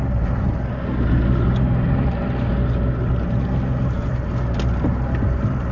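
Small boat's motor running steadily at low revs, a constant low hum, with a sharp click about four and a half seconds in.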